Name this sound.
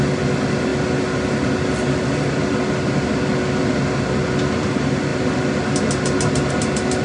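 gas stove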